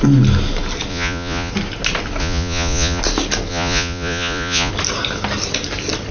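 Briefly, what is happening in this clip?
Close-up mukbang eating sounds: chewing and wet mouth noises, with fingers picking salad and meat out of ceramic plates, heard as many small irregular clicks and crackles.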